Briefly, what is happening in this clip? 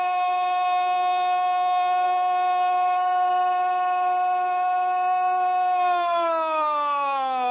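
A football commentator's drawn-out "gol" shout celebrating a goal, held on one high note.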